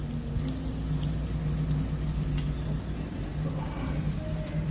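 Breaded potato cheese patties shallow-frying in oil in a pan over a low flame: a steady sizzle with scattered small pops.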